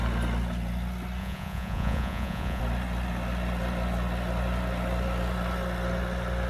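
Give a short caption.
Heavy diesel engine of earth-moving machinery running steadily, its sound shifting in strength several times as the machine works.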